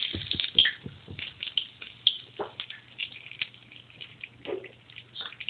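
Hot cooking oil in a steel pan faintly crackling and spitting, with scattered small pops throughout.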